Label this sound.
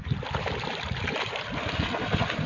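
wind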